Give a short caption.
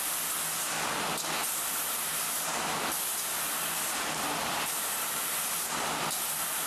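Automatic UV-PU spray-coating line for wooden doors.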